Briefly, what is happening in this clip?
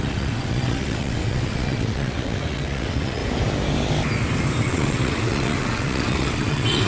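Steady street traffic noise, mostly motorbikes running by, with no letup.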